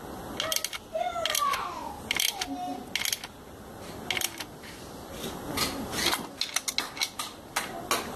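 Small ratchet wrench clicking irregularly as the bolts of a new ignition coil are snugged down.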